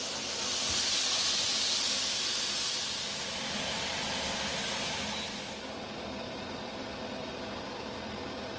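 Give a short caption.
Frying pans sizzling: fish fillets frying in oil, with a sauce stirred in a small pan beside them.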